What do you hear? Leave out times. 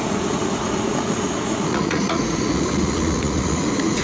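Rooftop tent fabric rustling, with light knocks, as it is folded shut.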